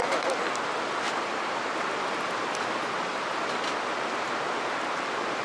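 Yakisoba noodles and cabbage frying in a metal pot over a charcoal fire, a steady sizzling hiss. A few sharp knocks of the wooden spatula against the pot near the start.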